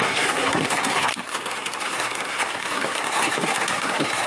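Rain falling on a car's windshield and roof, heard from inside the car as an even hiss of fine ticks that drops a little about a second in, with the windshield wiper sweeping across the glass.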